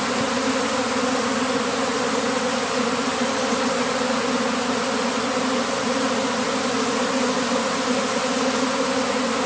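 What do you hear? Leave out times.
A honeybee colony swarming out of its Warré hive.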